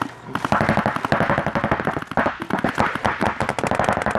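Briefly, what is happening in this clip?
Several paintball markers firing rapid strings of shots, the pops overlapping into a near-continuous rattle.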